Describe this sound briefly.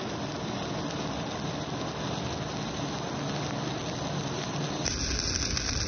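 Shielded metal arc (stick) welding arc from an E7018 electrode, burning steadily while laying a fill pass in a horizontal groove weld.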